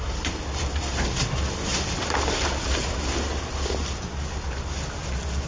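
Goats moving about on straw bedding: straw rustling with scattered light clicks, over a steady low rumble, and one brief falling sound about two seconds in.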